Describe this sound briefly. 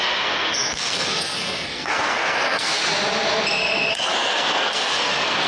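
Basque pelota paleta rally: the ball cracks again and again off the wooden paletas and the fronton walls, each hit ringing on in the hall.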